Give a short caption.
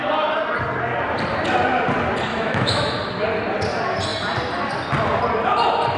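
Live sound of an indoor basketball game: players' voices calling out, a basketball bouncing on the hardwood floor and sharp knocks on the court, echoing in a gymnasium.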